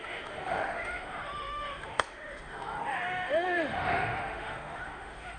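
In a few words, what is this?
softball bat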